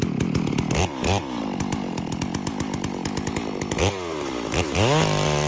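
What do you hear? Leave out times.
Gasoline chainsaw starting up and revving a few times.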